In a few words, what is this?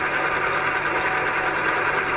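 lathe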